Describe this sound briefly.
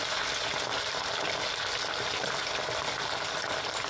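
Spice-coated garfish deep-frying in hot oil in a saucepan.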